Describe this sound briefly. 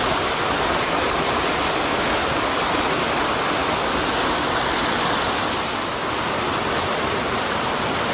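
Mountain stream rushing over rocks and small cascades.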